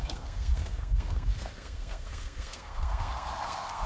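Strong wind buffeting the microphone: a gusty low rumble with scattered light knocks. About three seconds in, a steady hiss joins it.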